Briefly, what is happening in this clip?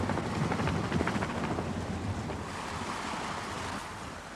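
A boat under way on open water.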